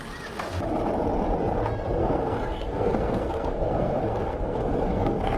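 Skateboard wheels rolling over a pump track's asphalt surface: a steady rolling rumble that gets louder about half a second in.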